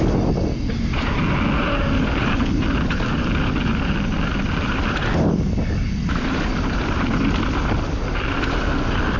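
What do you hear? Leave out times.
Mountain bike running fast down a dirt trail, heard through a GoPro: a steady rumble of tyres and rattling bike with wind on the microphone.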